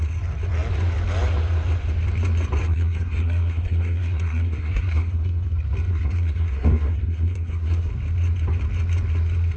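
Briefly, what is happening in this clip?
Demolition derby car's engine running loud and steady, heard from inside the car, a deep rumble with a few short knocks along the way.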